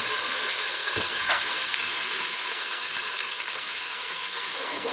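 Sliced onions frying in hot oil in a metal pot, a steady sizzle, while a steel ladle stirs them, with a couple of light knocks about a second and three seconds in.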